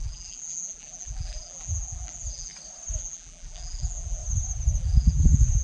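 Insects trilling in high, pulsing phrases that repeat about once a second, over an irregular low rumble of wind on the microphone that swells about five seconds in.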